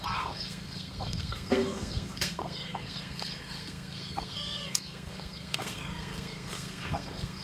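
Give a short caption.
Chickens clucking, with short calls scattered through, over a steady run of rapid high chirps.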